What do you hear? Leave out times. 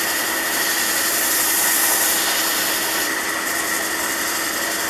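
Drill press spinning a hardwood plane knob while 150-grit sandpaper is held against it: a continuous rubbing hiss that swells and eases with the hand pressure, over the steady hum of the press.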